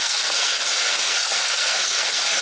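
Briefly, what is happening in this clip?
A crowd beating stainless steel plates with spoons, a loud, steady, dense metallic clatter. It is a plate-banging protest by people complaining of hunger.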